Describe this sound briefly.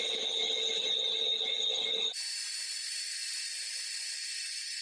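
Metal lathe taking a facing cut across a chuck back plate: a steady cutting hiss with a few steady tones over the running machine.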